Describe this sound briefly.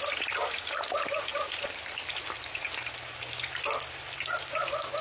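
Tofu frying in hot oil in a wok.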